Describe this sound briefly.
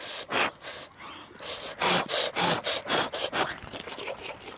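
A man eating noisily from a pan of mutton curry: slurping from a ladle, sucking and lip-smacking on bones, with quick clicky mouth noises. Several short, loud exclamations break in.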